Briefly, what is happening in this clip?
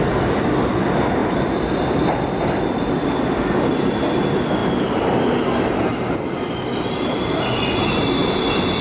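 R68A subway train running into an underground station.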